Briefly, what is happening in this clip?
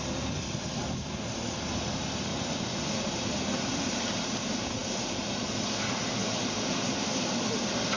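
Steam hissing steadily from around the cylinders at the front of C36-class steam locomotive 3642 as it stands on the turntable.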